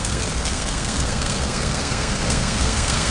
Reading, Reading, Reading, UK - A Conversation Space
Waiting for a meeting, I stood in the porch entrance of the old Bagel Shaq (which is currently a 'Conversation Space' for artists to work collaboratively) and became engrossed in the sounds of rain and water outside. Recorded on a Tascam DR-05 using the built-in mics.